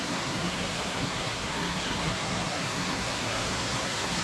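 Steady rush of water from a waterfall: an even, unbroken roar of falling water.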